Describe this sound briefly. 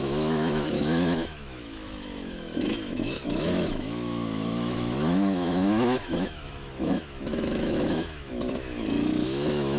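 Dirt bike engine working under load, revving up and down with the throttle.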